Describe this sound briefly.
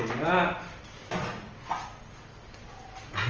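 Kitchen clatter: a metal spatula knocking and scraping in a frying pan.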